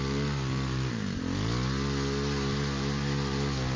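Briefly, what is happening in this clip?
Off-road buggy's engine under way, revving up and easing off over and over.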